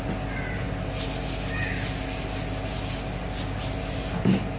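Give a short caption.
Small plastic seasoning shaker shaken, a light patter of clicks.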